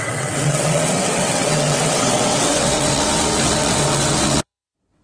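Silvercrest Monsieur Cuisine Connect food processor's motor spinning its blade up through its speeds and milling granulated sugar into powdered sugar, a loud steady whir that cuts off suddenly about four and a half seconds in.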